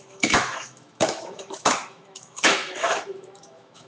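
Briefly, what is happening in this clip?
Tech Deck fingerboard clacking on a cardboard ramp and a wooden tabletop.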